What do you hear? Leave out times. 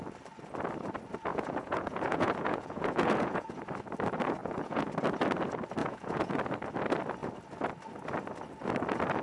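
Hoofbeats of several standardbred harness horses pulling sulkies at speed on a dirt track, a dense, overlapping run of hoof strikes heard up close from one of the carts. A faint steady high tone runs underneath.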